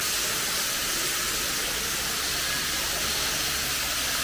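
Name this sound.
ambient noise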